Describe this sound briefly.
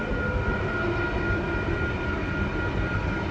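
Electric passenger train approaching the platform.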